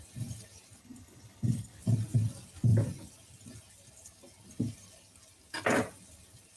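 Kitchen knife slicing a tomato on a wooden chopping board: a few dull knocks as the blade meets the board, then a sharper, louder clack just before five and a half seconds in.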